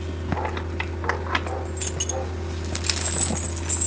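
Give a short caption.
Metal harness chains and fittings on a draft horse's collar harness clinking and jingling.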